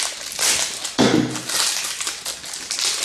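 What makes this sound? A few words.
plastic wrap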